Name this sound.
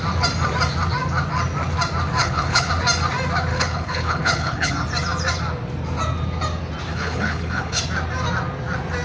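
goose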